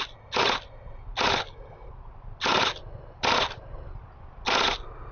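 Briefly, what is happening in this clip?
Electric gel blaster running on an 11-volt battery, fired semi-automatically as eight single shots.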